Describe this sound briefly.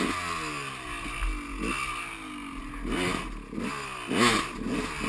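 Dirt bike engine revving up and falling back over and over as the rider works the throttle and gears on rough single-track. Several loud knocks and rattles break in as the bike bangs over bumps.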